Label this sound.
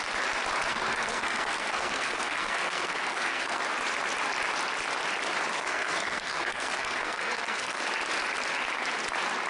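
applause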